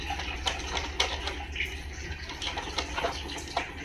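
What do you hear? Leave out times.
A domestic cat chewing dry kibble from a plastic bowl.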